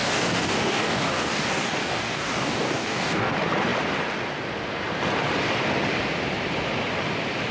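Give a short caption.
Small waves breaking and washing up a sandy beach, the surf rising and falling with each wave.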